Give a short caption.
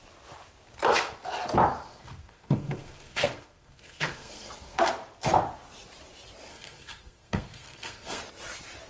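Drywall knife scraping 30-minute setting joint compound across a wall patch and against a plastic mud pan, embedding FibaFuse tape. Irregular scraping strokes with a few sharper knocks and clacks in between.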